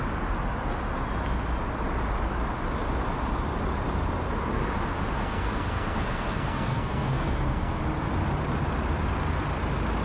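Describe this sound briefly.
Heavy road traffic on a busy roundabout: cars and larger vehicles passing continuously close by, a steady loud rumble of engines and tyres that swells as each vehicle goes past.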